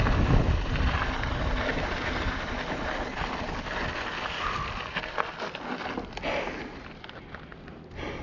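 Wind buffeting the microphone and mountain-bike tyres rolling over a gravel dirt road, fading as the bike slows down. A few short clicks and knocks in the second half.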